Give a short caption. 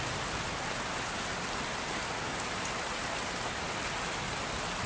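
Steady rain falling, an even hiss and patter with a few louder ticks scattered through it.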